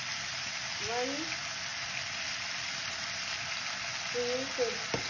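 Chicken pieces frying in hot oil in a metal pot, a steady sizzle.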